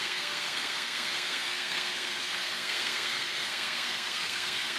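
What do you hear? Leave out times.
Rotary converter, the spinning machine that converts AC to DC for traction power, running with a steady loud whir and hiss, a constant hum tone and a fainter tone slowly rising in pitch.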